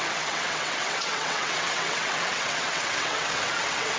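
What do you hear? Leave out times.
A tank truck's diesel engine and its tyres on the wet road as it drives past in steady heavy rain, with the hiss of the rain throughout.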